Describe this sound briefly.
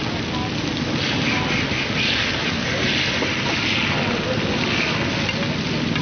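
Num kruok (Khmer coconut rice cakes) sizzling in round dimpled molds over a fire, under a steady din of street traffic and voices.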